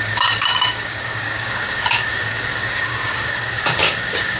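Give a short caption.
Metal spoon clinking against a glass bowl as ground chili spice paste is scraped out into a pot. The clinks are spread out, a few at a time.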